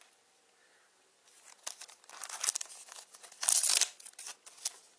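A foil trading-card booster pack being torn open and crinkled in the hands. It is quiet for the first second and a half, then comes a run of crackling rustles, with the loudest, sharp tear about four seconds in.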